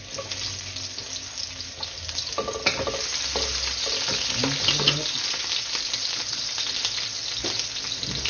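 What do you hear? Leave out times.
Garlic sizzling as it sautés in hot oil, stirred with a utensil that knocks and scrapes against the pan now and then.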